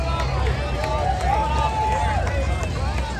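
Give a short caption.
Crowd voices calling out and whooping, overlapping.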